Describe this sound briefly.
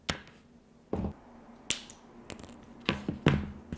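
Small flush cutters snipping heat-shrink tubing into short pieces, with handling clicks.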